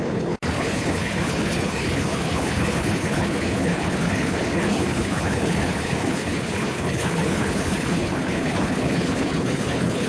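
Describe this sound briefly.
Cab noise of an Indian Railways diesel locomotive running at speed: a loud, steady din of the engine and the wheels on the track.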